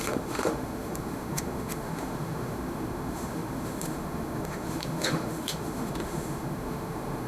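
Paper sticker sheet handled and stickers pressed onto a planner page by hand: a few short crinkles and taps, in the first second and again around five seconds in, over a steady low hum.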